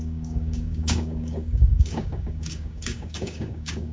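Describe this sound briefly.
Duct tape being cut and pulled off the hose fitting of a muff-style motor flusher: a run of irregular clicks and crackles over a steady low hum.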